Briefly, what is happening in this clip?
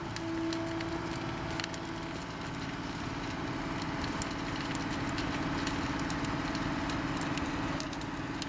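Excavator engine running with a steady drone, with irregular sharp cracks and crackles on top of it throughout.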